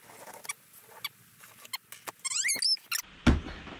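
A utility knife slitting packing tape on a large cardboard box: scattered clicks and scrapes, then a squeaky screech rising and falling in pitch about two and a half seconds in. A loud dull thump follows near the end.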